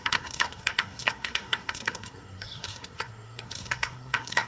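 Socket ratchet clicking in quick, irregular strokes, tightening the 3/4-inch nut on the alternator's mounting bolt.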